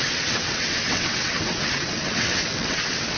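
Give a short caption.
A 38 class steam locomotive running, with a steady hiss of steam over its running noise.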